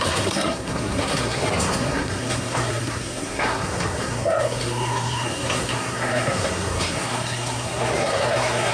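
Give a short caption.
Scattered mechanical clicks and clanks over a steady low hum.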